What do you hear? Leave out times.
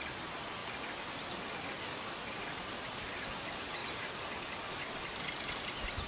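Steady high-pitched insect chorus, constant throughout.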